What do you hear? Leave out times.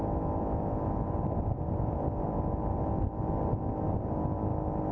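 Yamaha Cygnus scooter, converted to a reverse trike, with its single-cylinder four-stroke engine running steadily at cruising speed along with wind and road noise.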